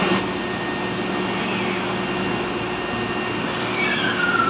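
Sanyo Electric Railway 5000 series electric train standing at an underground platform, its onboard equipment humming steadily. A whine that falls in pitch comes in about four seconds in.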